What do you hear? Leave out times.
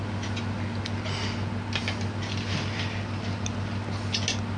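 Light plastic clicks and taps from a screwdriver and hair dryer parts being handled during reassembly, scattered and irregular.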